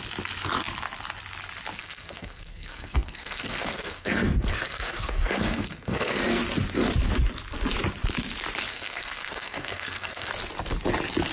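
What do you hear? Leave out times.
Hands kneading, squeezing and stretching glossy slime packed with foam beads: a dense, irregular run of crackles and pops.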